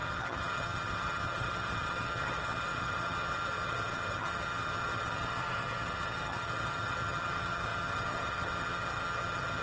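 Steady electrical mains hum with a constant high whine, the kind of noise a cheap webcam microphone picks up. A few faint soft ticks come about every two seconds.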